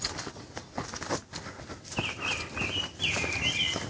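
Footsteps crunching along a dirt woodland trail at walking pace. A songbird sings a run of short high phrases from about halfway through.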